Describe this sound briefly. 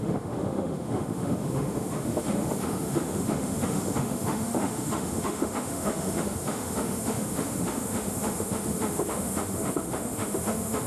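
Steam-hauled train running, heard from an open carriage window: a steady hiss of steam over the rumble and rattle of the moving train.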